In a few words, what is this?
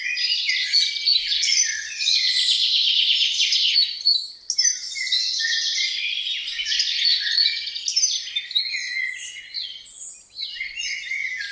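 bird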